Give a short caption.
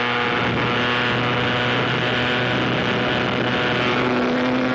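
A propeller plane's engine running steadily.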